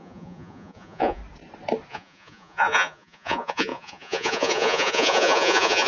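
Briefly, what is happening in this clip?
Rotary drum grater shredding carrots.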